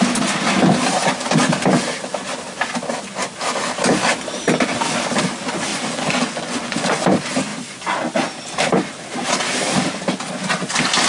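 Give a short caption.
A cardboard shoebox being opened and handled.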